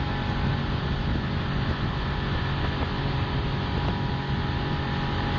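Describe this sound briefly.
A 40-horsepower Yamaha outboard motor running steadily at speed, driving the boat across the water, with wind on the microphone.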